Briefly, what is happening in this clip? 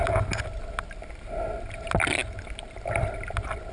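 Muffled underwater water noise from swimming, with a steady low rumble, scattered small clicks and a few sharp knocks, heard through a camera's waterproof housing.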